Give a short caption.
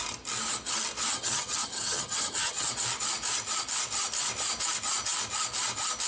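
Hand hacksaw cutting a thin metal rod clamped in a bench vise.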